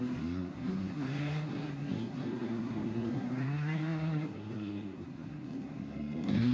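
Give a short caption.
Off-road trial 4x4 engines revving hard under load while climbing steep muddy slopes, pitch swinging up and down again and again with the throttle. The engine sound changes abruptly a few times as one vehicle gives way to another.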